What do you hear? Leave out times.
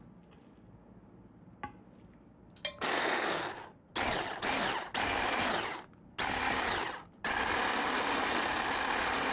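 Electric hand blender mixing cake batter in a glass bowl. After two light clicks, it starts in a few short on-off bursts.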